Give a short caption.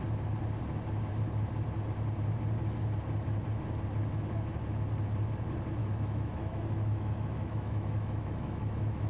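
Cummins ISL9 diesel engine of a 2011 NABI 40-SFW transit bus heard from on board, droning steadily under way.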